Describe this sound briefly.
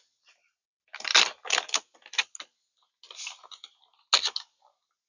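Foil-lined toy blind bag being handled and torn open, crinkling in short scattered crackles with quiet gaps between.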